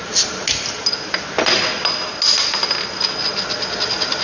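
Glass bottle of Coca-Cola opened with an opener, several sharp clinks of metal on glass, then the cola poured into a glass with a rapid run of small ticks.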